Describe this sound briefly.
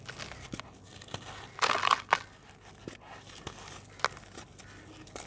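Dry lumps of red dirt crushed and crumbled between bare hands into a basin of muddy water: gritty crunching and crackling.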